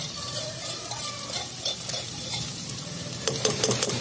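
Steel ladle stirring and scraping masala around a steel kadhai while the masala sizzles in the hot oil, with short scraping strokes and a few sharper clicks of the ladle against the pan near the end.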